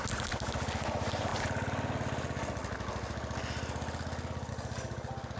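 Royal Enfield 350 cc single-cylinder motorcycle engine running at low revs with a steady, rapid pulsing beat as the bike climbs a rough dirt track, slowly fading. A few sharp clicks come in the first second and a half.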